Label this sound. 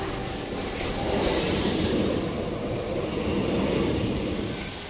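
train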